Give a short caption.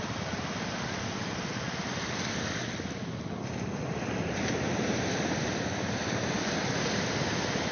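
Small waves washing up a flat sandy beach, a steady rush of surf with slow swells, with wind on the microphone.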